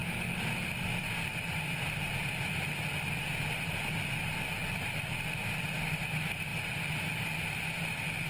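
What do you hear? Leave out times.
Honda Civic 1.5 at track speed, heard through a roof-mounted camera: a steady rush of wind and road noise over a low, even engine note.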